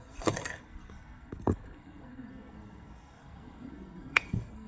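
A few knocks and clicks of a metal piston and its small parts being handled on a workbench: a cluster of knocks about half a second in, another near the middle, and one sharper metallic click with a short ring near the end.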